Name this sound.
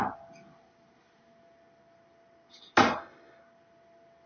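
dartboard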